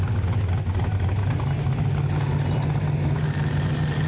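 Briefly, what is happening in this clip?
Off-road race trophy truck's engine running at a steady low idle.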